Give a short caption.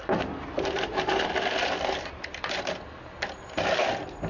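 Metal screws rattling and clinking in a plastic tub as it is handled and shaken.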